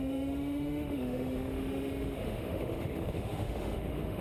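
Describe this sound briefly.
Husqvarna WR300 two-stroke single-cylinder engine heard from onboard at race pace, with wind rush on the microphone.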